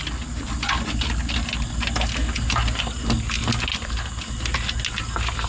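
Small irregular clicks and rustles of plastic split wire loom being handled and fitted around a bundle of wires.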